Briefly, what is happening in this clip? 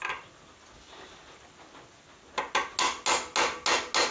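Small hammer tapping out a steel pin from a ratchet screwdriver's ratchet assembly that rests on a hardened steel bench block.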